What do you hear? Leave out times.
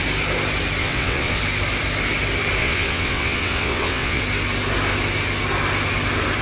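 Steady mechanical hum with an even hiss over it, holding at one level throughout.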